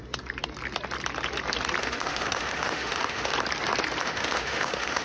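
Crowd of spectators applauding: scattered claps at first, building within the first couple of seconds into steady, dense clapping.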